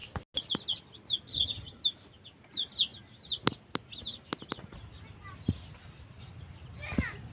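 Young domestic chicks peeping in quick runs of short, high, falling cheeps, with a few sharp clicks among them; a brief lower call comes near the end.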